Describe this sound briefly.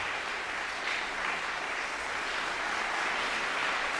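Audience applauding steadily, a curtain call that brings a performer back for an encore.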